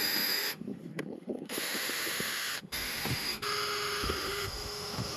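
Cordless drill drilling into an RV roof through a solar panel mounting rail: a steady high motor whine that stops and restarts several times.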